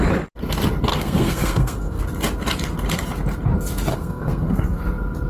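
Scattered light clicks and taps, irregular, with one sharper tap a little before the end, over a faint steady hum.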